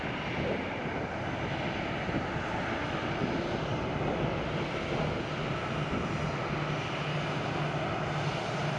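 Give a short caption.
Delta Airbus A320-212's twin CFM56 turbofan engines running at taxi idle as the airliner taxis, a steady jet engine noise.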